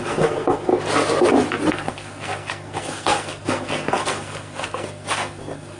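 Hands handling a cardboard box and its foam packing insert: irregular rustles, scrapes and light knocks as the foam insert is pulled out, with the loudest knock about one and a half seconds in.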